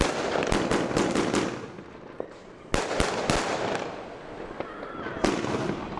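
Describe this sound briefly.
Fabric Fireworks 'Maximum Force' firework going off: a rapid string of sharp bangs as shots launch and burst, with crackling between them.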